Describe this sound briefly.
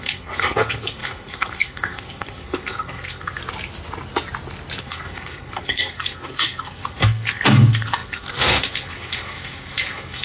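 Close-miked mouth sounds of a person eating braised beef bone marrow: a run of small chewing and lip-smacking clicks.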